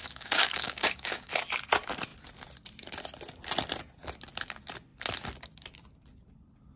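Foil trading-card pack torn open by hand, its wrapper crinkling in a quick, uneven run of crackles that stops about five and a half seconds in.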